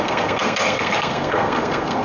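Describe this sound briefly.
Crankshaft pulley being seated on the crank nose of a Ford 1.8 TDCi diesel and its centre bolt started by hand.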